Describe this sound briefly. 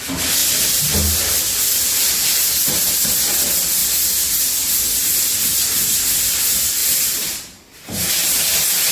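Hand scuff-sanding of a solid-wood cabinet's old finish with 180-grit sandpaper: continuous back-and-forth rubbing strokes in long runs with a few short pauses.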